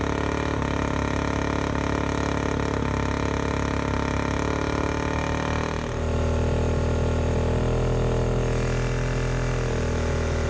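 Two-stroke outboard motor running steadily on a flushing hose, burning a fuel mix treated with Sea Foam to clean out its carburetors and fuel injectors.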